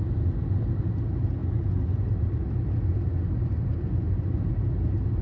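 Steady low rumble of a car driving along.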